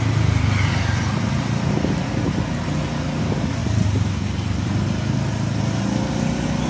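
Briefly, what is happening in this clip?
Honda motor scooter riding along a street: a steady run of engine and road noise, with a faint whine that drifts up and down in pitch as the speed changes.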